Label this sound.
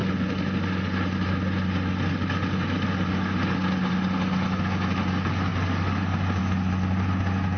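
combine harvester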